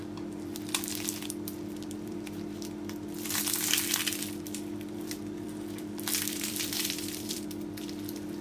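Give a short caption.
Crisp, flaky boyoz pastry made from hand-stretched dough crackling as it is pulled apart by hand, in three short bursts.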